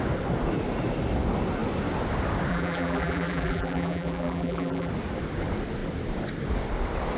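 Small ocean waves washing and splashing against the edge of a rocky reef, one wave breaking up over the reef edge midway. Wind buffets the microphone with a steady low rumble.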